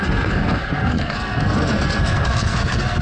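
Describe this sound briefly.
Electric mountain bike ridden fast down a dirt forest trail covered in dry leaves: wind buffeting the camera microphone over the steady rumble of the knobby tyres on dirt and leaves.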